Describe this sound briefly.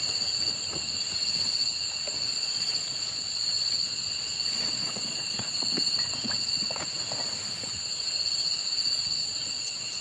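A steady chorus of night insects at several fixed high pitches, with rustling of footsteps on dry leaves and of a backpack being rummaged through.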